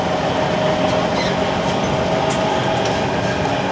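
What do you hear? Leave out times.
Singapore MRT train running, heard from inside the carriage: a steady rumble with a held whining tone and a few faint clicks.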